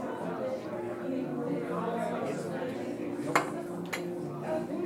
Lomas Blvd NE, Albuquerque, NM, USA - Humble Coffee - The Rush
Recorded with Tascam DR-40.